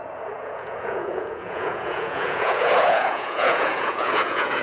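The jet engines of a Sukhoi Su-27P fighter running as it passes the crowd. The sound grows steadily louder, peaks about two and a half seconds in with a ragged crackle, and stays loud to the end.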